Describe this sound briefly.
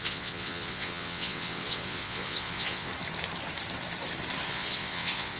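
Besan-battered roti pieces deep-frying in hot oil: a steady sizzle with fine crackling.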